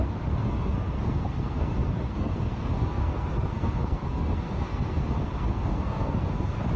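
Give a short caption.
Wind buffeting the microphone at the open window of a moving RHN diesel railcar, over the low, steady rumble of the train running on the rails.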